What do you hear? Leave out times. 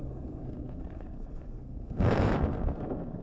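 Steady rumble of a car driving, heard from inside the cabin through a dashcam microphone.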